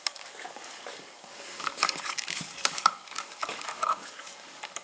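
Scattered small clicks and rustles of hands handling electrical wires and plastic wire nuts in a wall switch box as an old timer switch is disconnected.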